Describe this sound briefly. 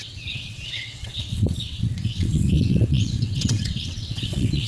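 Songbirds chirping faintly in the background.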